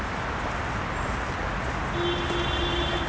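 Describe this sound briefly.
City street noise: a steady rumble of traffic.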